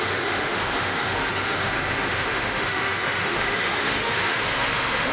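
Farm tractor's diesel engine running steadily, heard close up from the driver's seat.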